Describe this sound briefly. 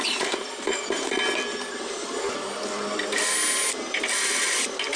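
12-volt cordless drill-driver whirring in short bursts as it backs screws out of a metal amplifier cover: about four bursts.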